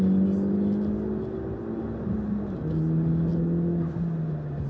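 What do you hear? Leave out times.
A vehicle engine pulling hard.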